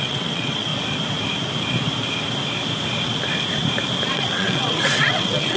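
Insects, likely crickets, calling at night: a steady high trill runs throughout, and a second chirp pulses evenly about three times a second. Faint voices come in near the end.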